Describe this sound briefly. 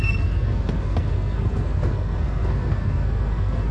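Small park railroad train rolling on its track with a steady low rumble and clicks from the rail joints.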